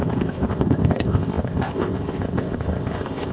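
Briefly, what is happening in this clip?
A DEMU passenger train running at speed, heard at an open coach doorway: steady wheel-and-rail rumble with wind rushing past.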